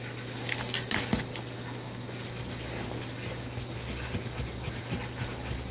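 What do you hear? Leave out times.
Hard plastic pen and pencil knocking on a wooden desk as they are put down and picked up.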